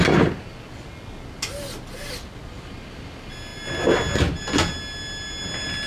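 Traxxas Summit electric RC monster truck climbing over firewood logs: wood and plastic knocking and clattering right at the start and again about four seconds in, with the electric motor's steady high whine under throttle through the second half.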